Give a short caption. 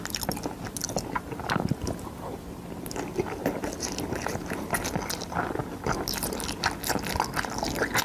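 Close-miked wet chewing and mouth smacks of a mouthful of mixed rice: a dense run of irregular clicks. A spoon stirs through the rice in a glass bowl at times.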